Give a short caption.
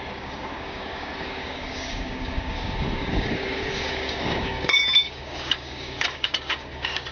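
Metal clinks and knocks of a tow truck's wheel-lift tie-down straps and strap winch being loosened by hand.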